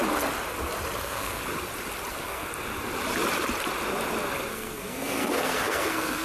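Shallow sea water splashing and lapping as a swimmer paddles, with three louder splashes about half a second, three and a half and five and a half seconds in.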